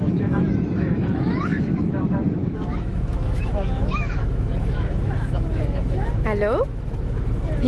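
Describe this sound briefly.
Airliner cabin noise: the steady hum of the jet engines and rushing air.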